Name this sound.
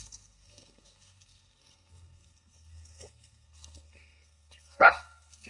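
dog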